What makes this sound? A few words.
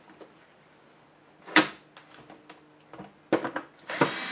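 electric screwdriver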